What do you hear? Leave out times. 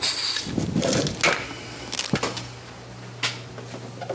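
Compressed-air hose being connected to a paint-can smoke machine: clicks and knocks from the fittings.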